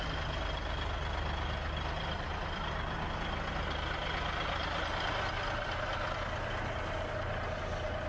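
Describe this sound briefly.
Heavy semi-truck diesel engines idling close by, a steady low rumble.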